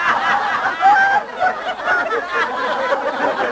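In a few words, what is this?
crowd laughter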